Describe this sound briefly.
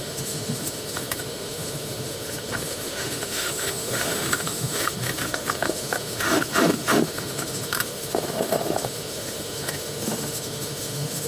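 Irregular scraping, tapping and clattering of hand work on a drywall ceiling, over a steady hiss.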